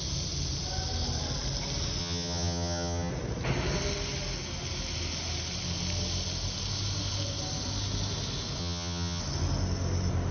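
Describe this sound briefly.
Steady fizzing of fine gas bubbles rising through an electrolysis rust-removal bath.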